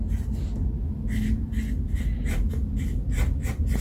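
Sharpie permanent marker writing on a sheet of paper: a quick run of short, faint strokes.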